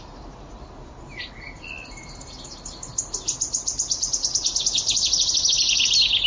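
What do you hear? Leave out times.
Songbirds singing.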